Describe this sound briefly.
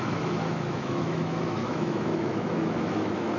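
Heavy diesel trucks driving past on a highway: engines running under load with tyre and road noise.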